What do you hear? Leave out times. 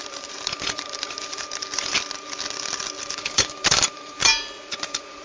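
Mostly quiet workbench with a few small clicks and knocks from hands handling the soldering iron, wire and solder spool, one of them briefly ringing.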